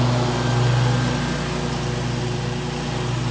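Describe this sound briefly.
Scag Tiger Cat II zero-turn mower running with its blades cutting thick grass: a steady engine hum with a hissing cutting noise.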